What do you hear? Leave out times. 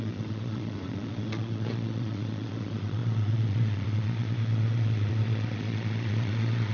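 Steady running rumble of a night train heard inside a sleeper carriage, with a low hum throughout.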